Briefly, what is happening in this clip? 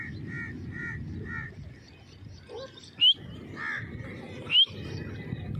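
Grey francolin calling.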